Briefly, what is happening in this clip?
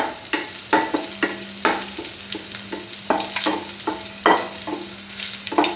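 Raisins sizzling in hot ghee in a stainless steel pan while being stirred.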